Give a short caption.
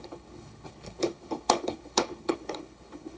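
Hard plastic parts of a Shark Vertex vacuum's clear dust bin being handled.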